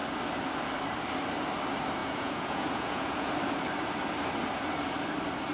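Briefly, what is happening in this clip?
Two coupled electric locomotives moving through a railyard: a steady running rumble with a faint, even hum.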